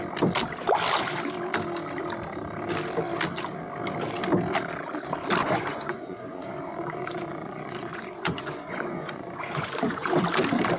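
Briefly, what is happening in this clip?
A steady machine hum of several low tones runs throughout, with scattered sharp knocks and clicks on a small wooden boat as a fishing handline is hauled in hand over hand.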